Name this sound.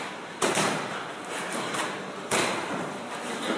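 medicine ball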